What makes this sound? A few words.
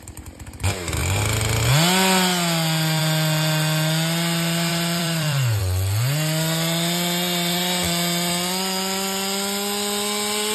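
chainsaw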